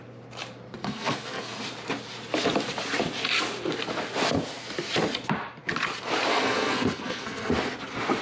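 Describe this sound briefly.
Unboxing handling noise: a cardboard box, molded pulp packing inserts and a plastic-wrapped coffee maker being pulled apart and lifted out, with irregular rustling, scraping and knocking throughout, plus some light clatter. A faint steady hum sits underneath.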